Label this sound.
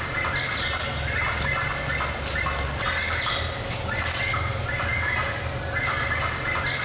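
forest ambience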